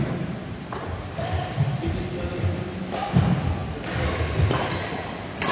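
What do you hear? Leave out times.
Badminton rally in a large indoor hall: rackets striking the shuttlecock again and again at irregular intervals, with thuds of footfalls on the court, each hit echoing.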